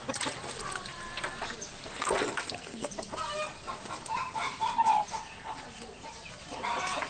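Chickens clucking, a few separate calls.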